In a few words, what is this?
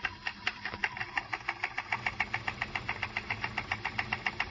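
turntable motor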